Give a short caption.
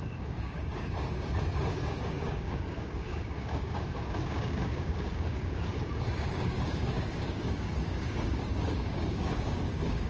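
Cars of a Norfolk Southern mixed freight train, mostly tank cars and covered hoppers, rolling steadily past at close range: steel wheels running on rail, making an even, unbroken noise strongest in the low range.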